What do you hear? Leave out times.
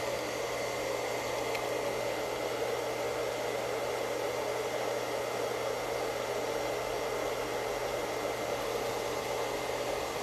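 A steady whooshing air noise from a running blower-type appliance, unchanging throughout, with a faint high whine.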